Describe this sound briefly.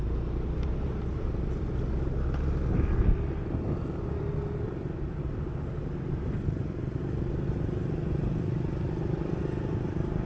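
Motorcycle engine and passing road traffic.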